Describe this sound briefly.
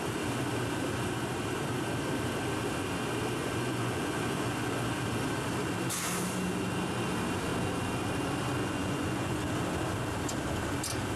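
Interior running noise of Atlanta's Plane Train, a rubber-tyred automated people mover, travelling through a tunnel: a steady rumble and low hum.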